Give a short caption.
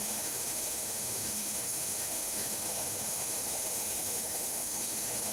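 Belt grinder running with a Böhler N695 steel knife blade held against the abrasive belt: a steady grinding hiss over the hum of the motor, with a few faint ticks.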